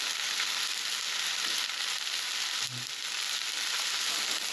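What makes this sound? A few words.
sizzling food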